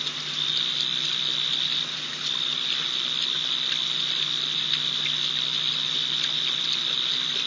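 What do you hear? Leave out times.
Night insect chorus at an African waterhole: a steady, unbroken high-pitched trill that dips out briefly now and then.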